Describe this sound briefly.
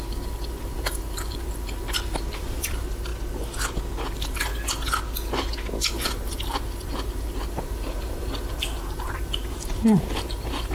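Close-miked chewing and biting of beef and broccoli with crunchy vegetables: wet mouth sounds and many small sharp clicks and crunches, with occasional taps of a fork on the plate.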